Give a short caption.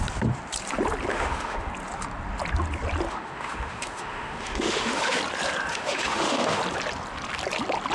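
Canoe paddle strokes in calm water: irregular swishing and dripping of the blade.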